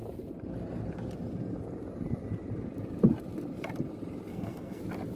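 Fishing net being hauled by hand into a small wooden outrigger boat, over a steady wash of water and wind around the hull, with a few short knocks.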